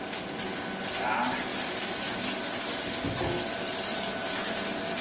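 Meat sizzling steadily in a frying pan on a gas burner, with fine crackling in the hiss and a dull knock about three seconds in as the pan is handled.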